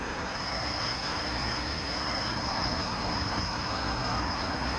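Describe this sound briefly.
DD51 diesel-hydraulic locomotive hauling passenger coaches, approaching with a steady rumble that grows a little louder.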